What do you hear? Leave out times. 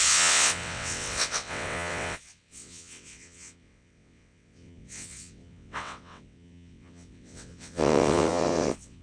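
A string of short kitchen sounds cut together.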